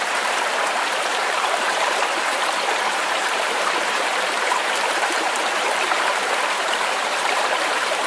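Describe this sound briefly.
Small woodland stream running over rocks in little cascades: a steady rushing of water.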